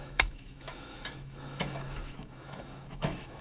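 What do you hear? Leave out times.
Ratchet wrench with a 9/16 socket clicking and rasping in short, irregular strokes as it backs a loosened mower blade bolt off the deck spindle.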